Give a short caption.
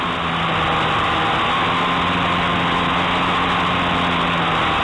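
Radio-controlled model aircraft in flight, heard from a camera on its own fuselage.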